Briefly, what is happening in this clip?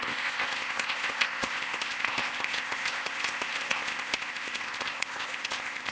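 Concert audience applauding, a dense, even patter of many hands clapping.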